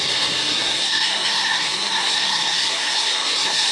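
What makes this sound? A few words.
blender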